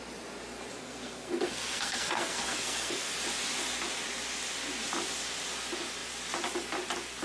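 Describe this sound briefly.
Onions sizzling in butter in a stainless sauté pan, juices cooking out as they start to caramelize.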